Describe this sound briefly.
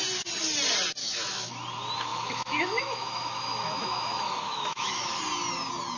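Small handheld rotary tool running at high speed with a steady high whine as it cuts at the edge of a copper box.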